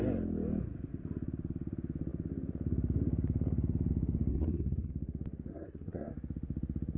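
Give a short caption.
Dirt bike engine revving up and falling back over and over as the throttle is worked, sounding muffled. Short knocks and clatter from the bike running over rough ground.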